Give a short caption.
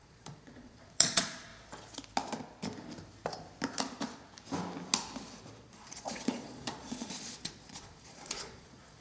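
Metal spatula scraping and tapping in a plastic jar of copper(II) oxide powder.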